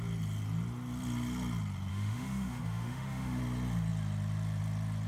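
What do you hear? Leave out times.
Lamborghini Aventador's V12 idling steadily, blipped on the throttle.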